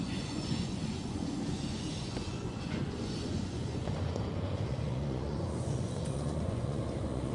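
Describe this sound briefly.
Diesel locomotive running steadily, heard from inside its cab.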